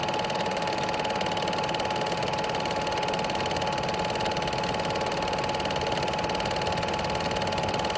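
Film projector running: a steady, fast, even mechanical clatter with a constant whine.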